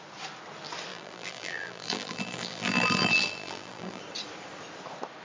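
Bronze ingot lifted off a stack, knocking against the ingots beneath it with a short metallic clang that rings for about half a second, about two and a half seconds in.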